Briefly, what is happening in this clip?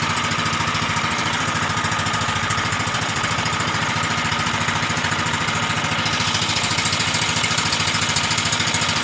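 A small engine on a wooden fishing boat running steadily at an even speed, an unbroken hum that neither rises nor falls.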